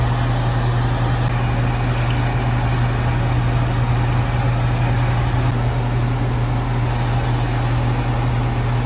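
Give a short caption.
A steady low mechanical hum throughout.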